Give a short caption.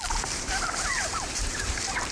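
A flock of young turkeys calling while feeding.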